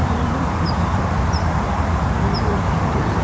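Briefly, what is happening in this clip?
Steady low outdoor background noise.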